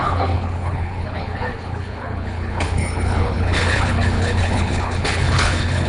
Aly., Ln., Sec., Zhongxiao E. Rd., Taipei City - Ice cream shop
inside the Ice cream shop, Sony PCM D50 + Soundman OKM II